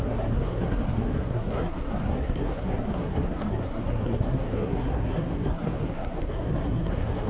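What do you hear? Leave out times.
Wind buffeting the microphone at highway speed over the steady drone of a Yamaha XJR1200's air-cooled inline-four, held at one engine speed without revving.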